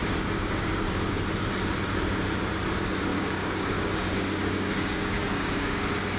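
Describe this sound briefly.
Allis-Chalmers D-21 Series II's six-cylinder diesel engine running steadily under heavy load as the tractor drags a weight-transfer sled.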